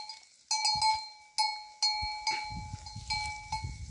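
Bell worn by a grazing sheep or goat clanking at irregular intervals, about two strikes a second, each ringing with the same clear tone that dies away before the next. A low rumble comes in about halfway through.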